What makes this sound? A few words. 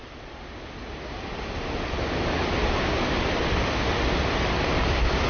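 waterfall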